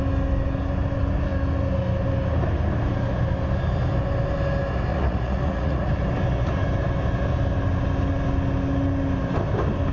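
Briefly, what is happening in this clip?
Kobelco crawler excavator's diesel engine running steadily under load as the bucket digs soil, with a constant low rumble and a steady hum that fades and returns.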